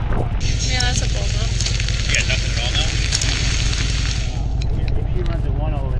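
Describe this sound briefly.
Wind buffeting the microphone in the rain, a constant low rumble.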